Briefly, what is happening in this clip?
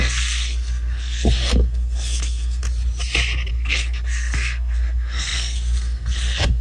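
Sticker sheets in a planner sticker book being handled and turned: short paper swishes and rustles with a few soft taps, over a steady low hum.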